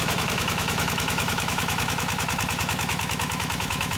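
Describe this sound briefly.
Single-cylinder diesel engine of a homemade farm truck starting.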